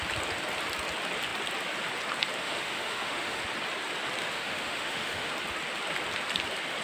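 Steady rushing water noise at an even level, with a few faint clicks and low knocks from walking.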